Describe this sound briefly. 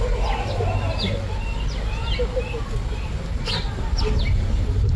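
Small birds chirping in short, scattered calls over a steady low rumble.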